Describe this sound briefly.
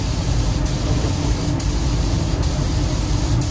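Compressed-air paint spray gun hissing steadily as it lays on clear coat, set to about two bar. Three louder, deeper rushes of air break in.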